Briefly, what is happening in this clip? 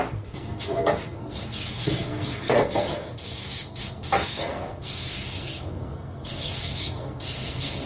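Aerosol can of Easy-Off BBQ grill cleaner spraying in long hisses with short breaks onto a greasy steel grease tray, with knocks and clanks of the tray and can in a stainless-steel sink.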